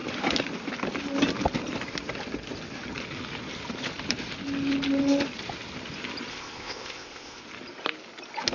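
Mountain bike rolling down a rocky, rooty trail: a busy clatter of knocks and rattles from the tyres striking rock and the bike's frame and chain shaking. Three short steady hums come through it, about a second in, around four to five seconds in, and right at the end.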